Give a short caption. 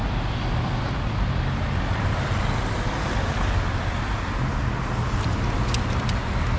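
Steady city road traffic rumbling.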